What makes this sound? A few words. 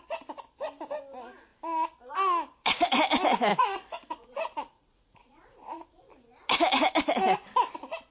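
baby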